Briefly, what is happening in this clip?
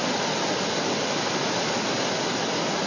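Three-tiered waterfall pouring over rock ledges into a pool: a steady, unbroken rush of falling water.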